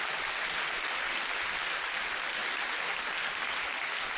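Large theatre audience applauding, a dense, even clatter of many hands clapping.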